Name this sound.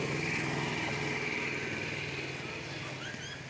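engine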